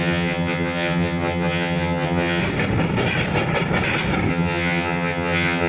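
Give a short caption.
Victorian Railways J-class 2-8-0 steam locomotive J549 working a passenger train past at close range, with steady, evenly spaced exhaust chuffs.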